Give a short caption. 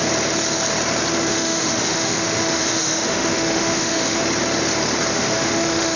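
Zmaj 214 tractor-drawn one-row corn picker working a row of maize: the tractor engine and the picker's gathering and snapping mechanism run together in a steady mechanical din.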